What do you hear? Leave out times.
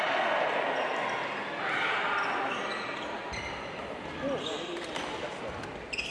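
Badminton rally in a large gymnasium: sharp racket strikes on the shuttlecock and shoes squeaking on the court floor, over voices from around the hall.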